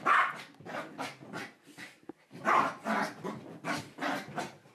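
Small white long-haired dog barking angrily in a quick string of short barks, with a brief lull about two seconds in. The loudest barks come near the start and just before three seconds in.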